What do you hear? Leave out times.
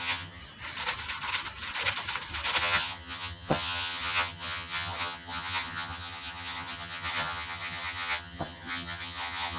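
Graphite pencil shading on drawing paper: quick back-and-forth strokes scratching across the sheet.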